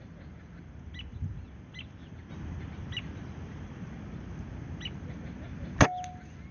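A single sharp rifle shot about six seconds in, with a brief ringing after it and a smaller click just behind. Before it, a few short, high bird calls, spaced a second or so apart.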